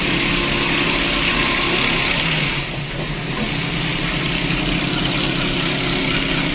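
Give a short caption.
Steady engine drone with tyre and road noise, heard from inside the cabin of a car being towed down a highway.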